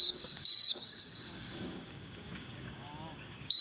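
A pea whistle blown in two short blasts, then one longer blast near the end: drill signals to a formation of recruits, where two blasts mean squat.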